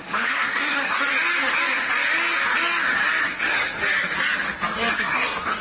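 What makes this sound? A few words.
duck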